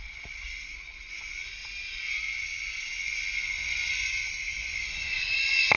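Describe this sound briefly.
Zipline trolley pulleys running along a steel cable: a steady high whine, climbing a little in pitch as the ride picks up speed, over a rushing noise.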